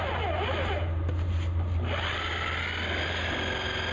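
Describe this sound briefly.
Corded jigsaw with a thin blade cutting a round hole through the plastic wall of a cistern tank. The motor whine runs continuously, its pitch drifting up and down as the blade works around the curve.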